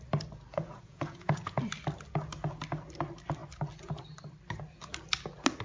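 A spoon knocking and scraping against the sides of an enamel pot in quick, even strokes, about three to four a second, as thickening sago paste (papeda) is stirred hard.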